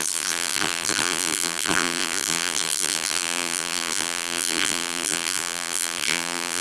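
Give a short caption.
Steel lock pick clicking and scraping against the pin stack of a Russwin KIK six-pin lock cylinder under tension-wrench pressure during single-pin picking: many small, irregular metallic clicks as pins are lifted and set.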